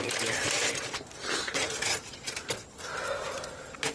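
Footsteps on gravel, then scuffs and a few sharp knocks as someone climbs up onto a tall truck's running board and into the cab.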